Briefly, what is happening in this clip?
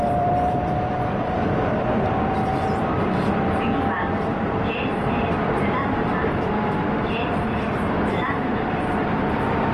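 Keisei 3700-series electric train pulling away from a stop. Its inverter-driven traction motors whine in several tones that climb in pitch step by step as it accelerates, over the rumble of wheels on rail.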